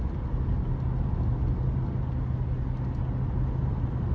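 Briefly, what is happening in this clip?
Steady low drone of a car's engine and tyres heard from inside the cabin while driving along a highway.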